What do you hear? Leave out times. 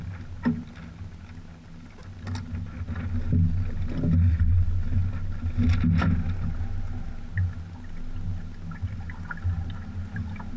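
Water slapping and sloshing against a small trimaran's hull, with a steady low rumble of wind buffeting the microphone and a few knocks of gear on the hull.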